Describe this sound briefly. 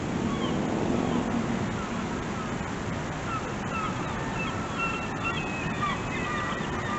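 A flock of birds calling, a dense chorus of many short, repeated honking calls overlapping one another, over a steady low hiss of wind and water.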